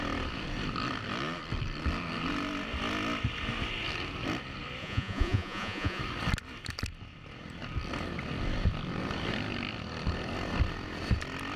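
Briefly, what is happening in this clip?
Motocross bike's engine heard from a helmet camera, revving up and down through corners and straights, with wind buffeting the microphone.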